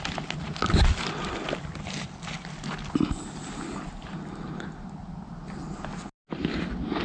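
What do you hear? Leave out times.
Rustling and snapping of twigs and dry pine-needle litter, with footsteps on the forest floor, as someone reaches in and moves through undergrowth; quiet.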